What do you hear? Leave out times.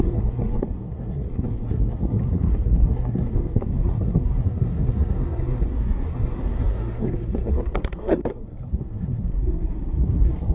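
Wind buffeting the microphone of a handlebar-mounted camera on a cyclocross bike ridden fast over bumpy grass, with rumble from the tyres and rattling of the bike.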